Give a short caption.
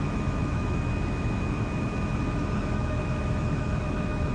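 Helicopter in steady flight heard from on board: a constant loud rumble of engine and rotor, with several high held tones running over it unchanged.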